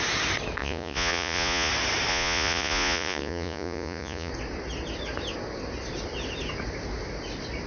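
Chickens clucking over a steady background hiss, with quick high chirps from about three and a half seconds in.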